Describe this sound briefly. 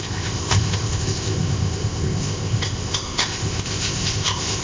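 Fried rice sizzling on a steel teppanyaki griddle while two metal spatulas chop, scrape and clack against the hot plate in quick, irregular strikes. A steady low hum runs underneath.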